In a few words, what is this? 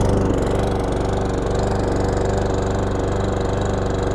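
lawn mower engine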